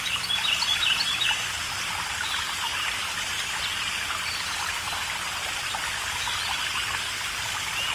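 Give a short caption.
Steady sound of running water, like a small stream.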